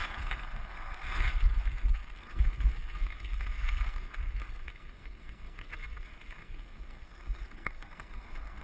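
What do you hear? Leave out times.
Wind rushing over an action-camera microphone and tyres rumbling on loose gravel during a fast downhill bike ride.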